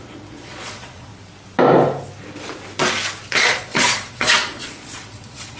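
A sharp knock on a wooden tabletop about one and a half seconds in, then a plastic dough scraper scraping across the floured wood in several short strokes, fainter towards the end.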